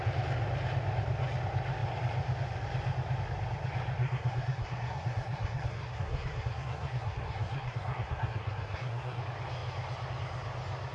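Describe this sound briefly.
Diesel freight locomotives working a long train of hopper wagons past, engines running under load with a deep pulsing rumble.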